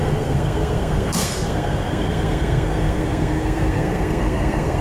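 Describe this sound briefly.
Bangkok MRT metro train heard from inside the car while it runs on the elevated track: a steady rumble of wheels on rail with a thin motor whine that rises slowly in pitch. The sound grows louder as the train gathers speed.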